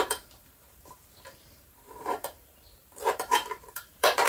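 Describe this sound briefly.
Thin sheet metal of a tin can being cut with a multitool's knife blade: a few scattered light clicks and scrapes.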